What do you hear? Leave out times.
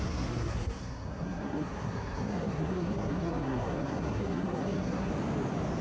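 Steady rushing of a mountain river's water spilling past an old stone dam, an even hiss-like roar.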